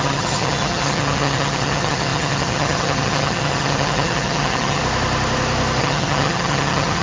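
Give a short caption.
Boom lift's engine running steadily, an even hum with a few constant tones that hold without change.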